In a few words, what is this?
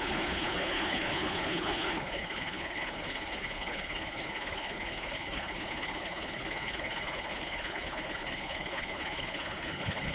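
boat engine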